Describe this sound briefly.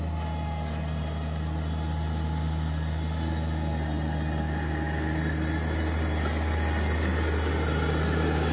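Diesel engine of a Bobcat MT85 mini track loader running steadily.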